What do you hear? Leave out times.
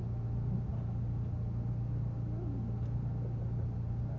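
Open-top Jeep's engine running steadily as it drives, an even low rumble with a constant low drone.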